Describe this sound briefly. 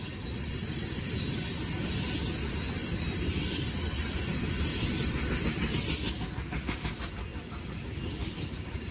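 Loaded gondola cars of a freight rock train rolling past: a steady rumble of steel wheels on rail.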